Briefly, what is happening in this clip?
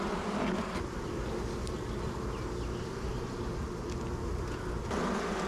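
Honeybees buzzing in an opened hive: a steady, dense drone, with single bees passing close a few times as short louder hums. It is the constant, frantic buzzing of a queenless colony.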